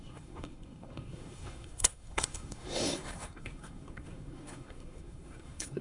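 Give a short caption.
Close-miked eating sounds of fast food.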